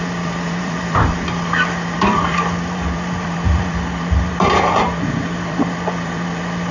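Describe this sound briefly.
Vegetables sizzling softly in butter in a stainless steel skillet, with a few scrapes and knocks of a metal spatula against the pan as they are stirred.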